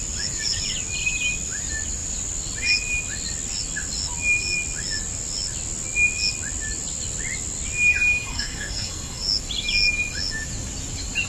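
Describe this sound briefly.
Natural ambience of a steady high-pitched insect drone under many bird calls and chirps.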